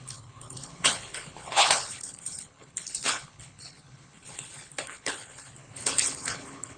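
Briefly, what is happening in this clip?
Plastic packaging and bubble wrap crinkling and crackling in irregular bursts as a taped parcel is opened and unwrapped by hand.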